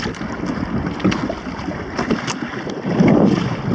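Wind buffeting the microphone while short chop slaps and splashes against the hull of a Hobie sailing kayak under sail, with a few sharp splash ticks. The wind rumble grows louder about three seconds in, as a gust comes through.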